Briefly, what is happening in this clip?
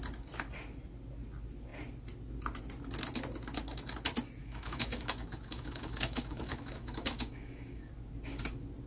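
Typing on a laptop keyboard: quick runs of key clicks broken by short pauses, over a steady low hum.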